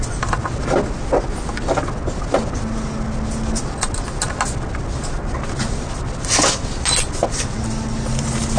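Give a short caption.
Small metal clicks and taps of carburetor parts being handled and taken apart by hand, irregular and scattered.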